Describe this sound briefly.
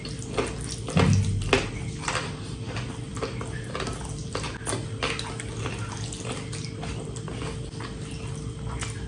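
Wet eating sounds of rice and curry mixed and eaten by hand: soft squelches of fingers kneading rice on a metal plate and moist mouth clicks and smacks while chewing.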